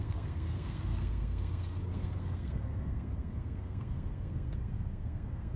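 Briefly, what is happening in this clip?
Busy street-market traffic noise: a steady engine rumble from passing vehicles, with scattered sharp knocks.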